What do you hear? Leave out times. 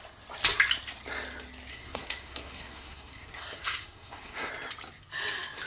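Bath water splashing and sloshing lightly in a bathtub.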